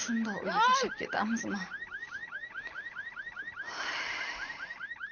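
Car alarm sounding a rapid repeating warble, about five rising-and-falling chirps a second, with a brief hiss about two-thirds of the way through.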